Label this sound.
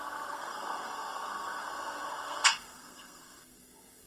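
model train sound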